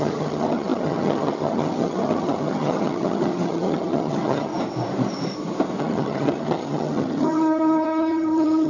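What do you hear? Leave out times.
Keihan electric train running through the station, its wheels clattering over the rail joints, with a rising motor whine.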